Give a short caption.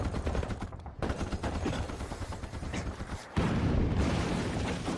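Battle gunfire.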